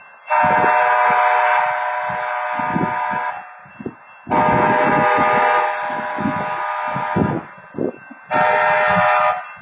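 Train horn sounding the grade-crossing warning: two long blasts, a short one, then a final long blast beginning near the end. Each blast is a chord of several steady notes.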